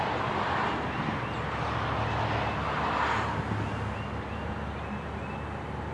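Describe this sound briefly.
Mixed freight train rolling along the track.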